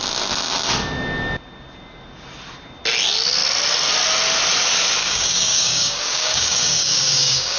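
Arc welding on a steel angle-iron frame, a loud, even crackling hiss that stops about a second in. About three seconds in an angle grinder spins up with a rising whine and then grinds steadily against the steel.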